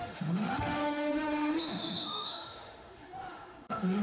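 A basketball dribbled on a hard painted court, two bounces in the first second, under a man's drawn-out shout. A brief high tone sounds about two seconds in.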